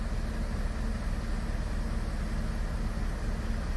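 Mobile crane's engine running steadily with a low, even drone.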